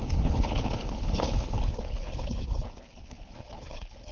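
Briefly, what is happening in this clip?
Mountain bike rolling fast down a dirt trail covered in dry leaves: tyres on leaves and dirt, with the bike's parts rattling and knocking over bumps and a steady low rumble.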